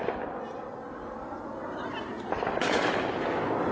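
Warplane's jet roar overhead, swelling from about halfway through, with a few sharp cracks near the start and about halfway.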